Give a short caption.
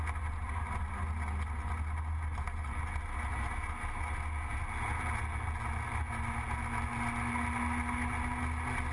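Gilera Runner 180 scooter engine running steadily under way, with wind and road noise.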